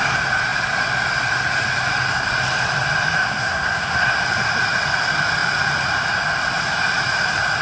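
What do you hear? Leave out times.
Propane camp stove burner running steadily at full flame under a pot of boiling noodles, an even, unchanging rushing noise.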